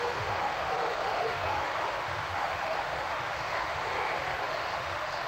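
Steady rush of running water, with faint, short, high bird chirps here and there, more of them in the second half.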